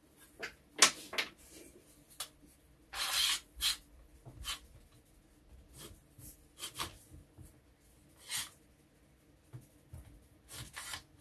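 Workshop handling noises: scattered clicks, knocks and scrapes as a DeWalt one-handed bar clamp is handled and slid along its bar on a workbench, with a short rustling scrape about three seconds in.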